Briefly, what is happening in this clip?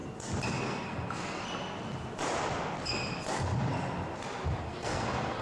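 Badminton rally.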